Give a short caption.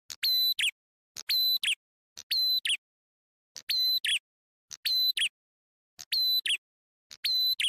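Looped lure recording (suara pikat) of a prinia's call.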